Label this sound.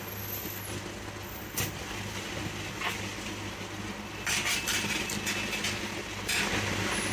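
tweezers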